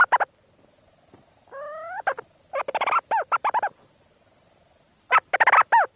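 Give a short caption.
Leach's storm petrel calling close up from inside its burrow.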